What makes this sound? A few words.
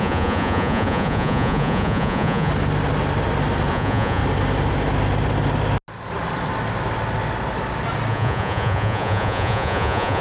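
semi truck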